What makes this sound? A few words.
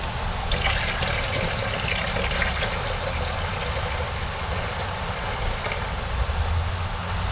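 pouring liquid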